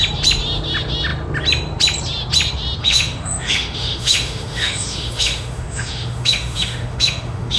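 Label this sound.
songbirds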